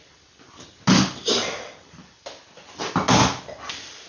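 A child's bare feet landing with two loud thumps, about two seconds apart, with a few lighter knocks of footsteps between.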